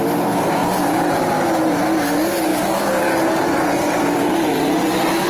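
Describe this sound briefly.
Winged sprint car engines running on the track, several at once, loud and unbroken, their pitches wavering up and down.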